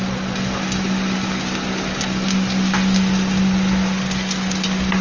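Oil faintly sizzling in an aluminium wok, just before ground beef is added, over a steady low hum. A few light ticks are heard.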